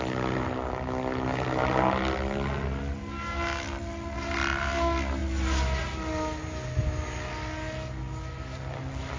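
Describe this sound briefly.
SAB Goblin Genesis radio-controlled helicopter in aerobatic flight: the whirring buzz of its spinning rotor blades rises and falls in pitch again and again as it swoops past and turns.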